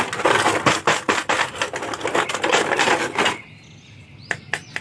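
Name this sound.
plastic packaging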